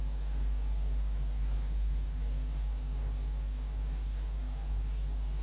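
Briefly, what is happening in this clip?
Steady low hum with a faint hiss above it, unchanging throughout, with no speech: the background noise of the recording.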